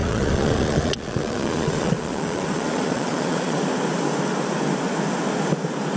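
Steady rush of water pouring over a canal spillway, with one sharp click about half a second in.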